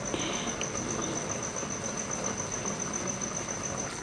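A cricket trilling faintly and steadily: a high, rapidly pulsing tone.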